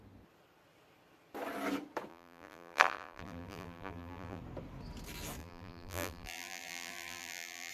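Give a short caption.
Hands-on assembly noise from work on a homemade electric car's frame and wiring: clicks, knocks and handling of metal tubing and parts, heard in short edited pieces.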